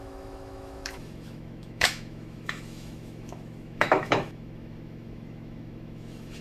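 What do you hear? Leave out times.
Scattered sharp clicks and knocks of a steel plane iron and wooden plane body being handled and set down on a workbench.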